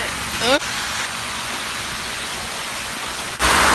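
Heavy rain falling, a steady even hiss, after a short rising voice at the start. Near the end it cuts abruptly to a louder steady hiss with a low hum.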